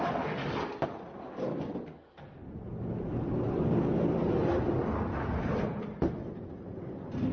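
Two die-cast toy monster trucks rolling down a plastic orange track: a continuous noise of small wheels on the track, with a sharp click about a second in and another about six seconds in.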